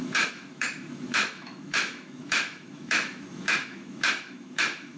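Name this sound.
hammer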